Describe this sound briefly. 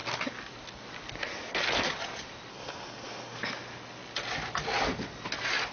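Toy remote-control car driving in short spurts across carpet and a blanket: three longer bursts of rubbing noise, with scattered knocks in between.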